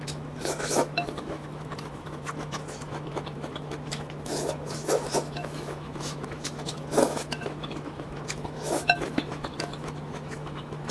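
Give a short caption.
Wooden chopsticks knocking, clinking and scraping against a ceramic soup bowl as food is picked out.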